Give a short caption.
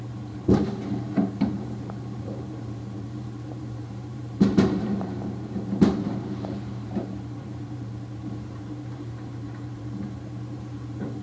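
A steady low hum with about eight sharp knocks at irregular intervals.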